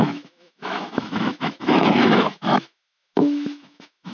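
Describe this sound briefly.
Phone handled right against the microphone: a few sharp knocks.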